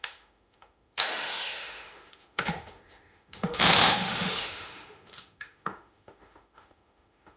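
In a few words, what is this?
impact wrench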